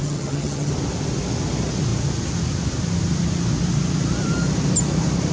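Steady low rushing of wind on the microphone, with a brief high falling chirp about four and a half seconds in.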